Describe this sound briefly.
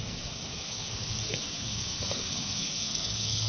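Shallow creek water running, a steady hiss, with a few faint ticks.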